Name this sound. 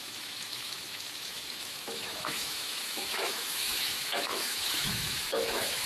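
frying food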